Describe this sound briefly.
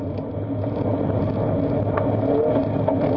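Subaru Impreza's flat-four boxer engine under hard driving on a gravel slalom course, heard from inside the car: the revs climb and fall back again and again as it accelerates, shifts and brakes between gates. Loose gravel ticks and clatters against the body.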